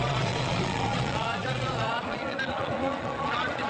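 Crowd voices over a steady low engine drone that cuts off abruptly about two seconds in.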